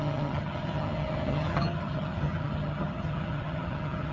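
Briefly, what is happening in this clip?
Hyundai crawler excavator running close by under working load, a steady engine drone with a constant whine over it, while its bucket pushes and spreads soil to backfill around a drain-tile riser. Scattered short knocks and clunks come from the bucket and the dirt.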